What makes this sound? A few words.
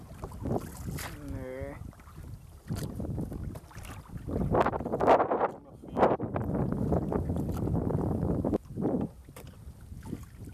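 wind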